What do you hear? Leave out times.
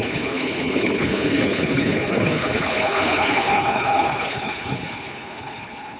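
SNCF Z 24500 (TER 2N NG) double-deck electric multiple unit passing close by: rumble of wheels on rail with a steady electric whine from its traction equipment.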